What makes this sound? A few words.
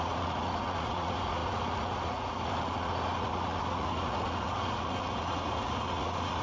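milling machine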